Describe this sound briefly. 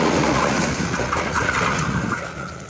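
Passenger train carriages rolling past close by, wheels running loudly on the rails.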